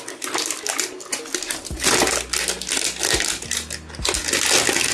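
Plastic wrapping on a cube's packaging crinkling as it is handled and unwrapped. The crackles are irregular, loudest about two seconds in and again near the end.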